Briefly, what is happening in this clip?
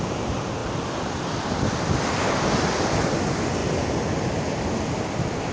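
Ocean surf breaking and washing up a sandy beach.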